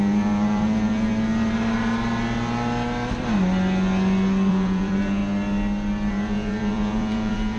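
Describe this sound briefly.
Honda Civic Si race car's four-cylinder engine heard from inside the cabin under race load, with steady road and wind noise.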